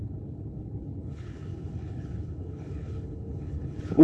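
Wind buffeting the microphone as a steady low rumble, then one short, loud knock about three and a half seconds in, as a zander strikes the jig and the spinning rod is swept up to set the hook.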